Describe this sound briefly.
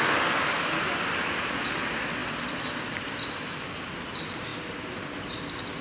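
A bird chirping on an empty city street.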